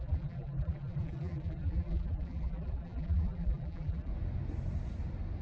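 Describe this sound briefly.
GO Transit commuter train heard from inside a passenger coach: a steady low rumble with a faint hum.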